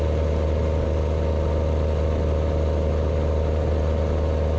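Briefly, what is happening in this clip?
New Holland T7030 tractor's six-cylinder diesel engine running steadily under way on the road, heard from beside its vertical exhaust stack.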